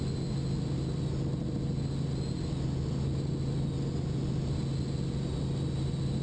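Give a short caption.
Helicopter in steady forward flight heard from inside the cabin: an even, loud drone of engine and rotor with a constant low hum and a thin high whine above it.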